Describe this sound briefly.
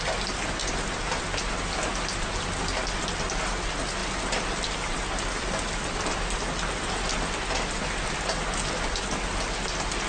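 Steady rain falling, with a constant hiss and many individual drops ticking on surfaces close by.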